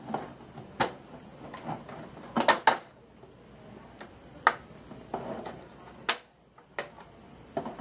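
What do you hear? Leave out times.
Plastic parts of a 3D-printed RC tracked chassis being handled on a workbench: scattered sharp clicks and knocks.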